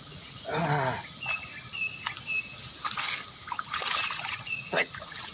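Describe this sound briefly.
Steady high-pitched drone of an insect chorus.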